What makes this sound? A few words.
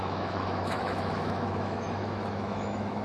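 ambient hum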